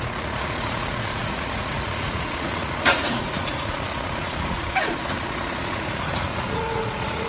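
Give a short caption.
Automated side-loader garbage truck running at the curb while its hydraulic arm grabs, lifts and dumps recycling carts: a steady diesel engine run with several sharp clanks from the arm and carts.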